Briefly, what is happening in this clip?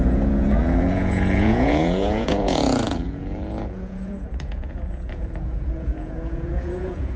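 Hyundai Elantra N's turbocharged 2.0-litre four-cylinder accelerating hard from a standing start.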